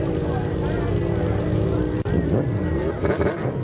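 Sport motorcycle engines running among crowd voices. The sound drops out for an instant about two seconds in, then the engine pitch rises and falls as the engines rev.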